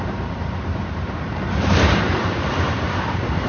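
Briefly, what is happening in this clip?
Interior running noise of a Tobu 9050 series train's unpowered control trailer car (KuHa).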